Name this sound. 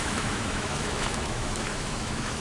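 stream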